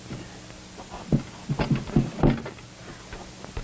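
A cluster of short knocks and thumps from puppets being handled against the prop bathtub and stage, the loudest about two and a half seconds in, over a low steady hum.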